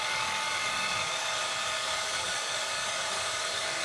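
Steam locomotive venting steam in a loud, steady hiss.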